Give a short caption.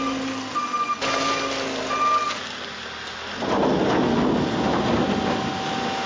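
Manitou telehandler at work.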